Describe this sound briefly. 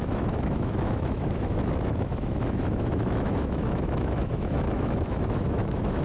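Steady wind rush on the camera microphone from a Yamaha XT1200ZE Super Ténéré riding at road speed, with the bike's parallel-twin engine running underneath.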